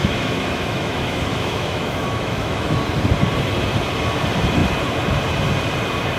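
Crane truck's diesel engine running steadily under load, driving the hydraulics while the National 9125A telescopic boom is lowered.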